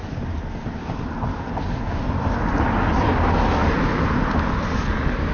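A vehicle passing by: a rushing noise that swells to a peak about halfway through and then fades.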